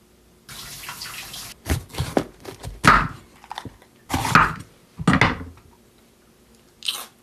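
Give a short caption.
Chinese cleaver chopping bell peppers on a camphor-wood cutting board: sharp knife strikes on the board.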